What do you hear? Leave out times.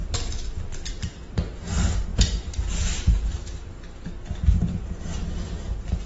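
Craft-knife (X-Acto) blade cutting through layers of folded paper on a cutting mat, in a series of short cutting strokes at uneven intervals, with light handling noise from the paper.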